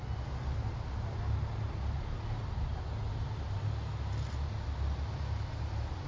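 A dark SUV pulling up and stopping, its engine and tyres heard under a heavy, gusting rumble of wind on the microphone.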